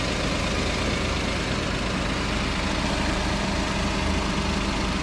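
Suzuki-built 660 cc three-cylinder engine of a Mazda AZ-Wagon idling steadily with the air conditioning switched on while refrigerant is charged, under a steady rushing noise.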